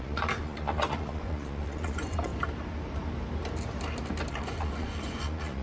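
Scattered light clicks and rattles, clustered about half a second in, as a new rubber V-belt is worked by hand into place under a bracket on a mower deck's metal housing, over a steady low hum.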